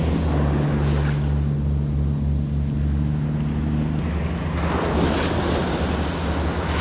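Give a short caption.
Ocean surf breaking and washing up a sandy beach.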